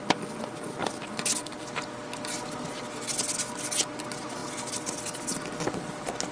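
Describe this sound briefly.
A thin plastic protective film sheet rustling and crackling as it is handled, peeled and smoothed onto the back of an iPad tablet.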